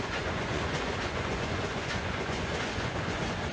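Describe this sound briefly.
Freight train of loaded open wagons rolling past, steel wheels clattering over the rail joints.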